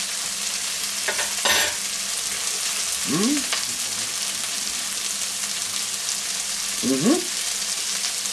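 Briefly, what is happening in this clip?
Sliced onions sizzling as they sweat in a nonstick wok, a steady frying hiss.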